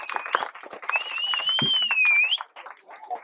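Applause: many people clapping, with a shrill whistle over it in two long wavering notes, the second rising at its end. The clapping and whistling die away about two and a half seconds in.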